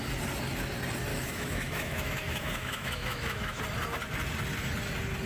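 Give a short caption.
Passenger train passing at close range.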